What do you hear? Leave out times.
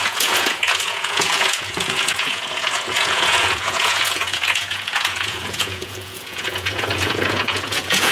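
Old Sears and Roebuck electric cement mixer running with its drum tipped, a wet concrete mix tumbling and pouring out with a dense gritty rattle of stones and sand over the steady hum of the motor.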